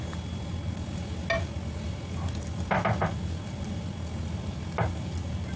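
Kitchen utensils knocking against a glass baking dish as mashed potato is spooned on and spread: a single knock, then a quick run of three louder knocks about three seconds in, another knock around five seconds, and faint ticks after it.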